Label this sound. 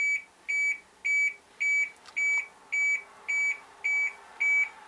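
warning buzzer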